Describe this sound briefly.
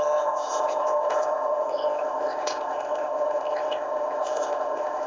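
A steady electrical hum made of several constant tones, unchanging throughout, with a couple of faint clicks.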